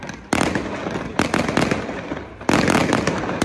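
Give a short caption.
Fireworks display: an unbroken run of sharp bangs, pops and crackling as shells and fountains go up and burst, coming in denser flurries now and then.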